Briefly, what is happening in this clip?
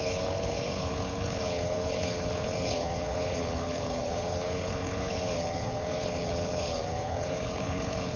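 Engine-powered brush cutter running steadily while cutting grass, its engine note wavering slightly up and down.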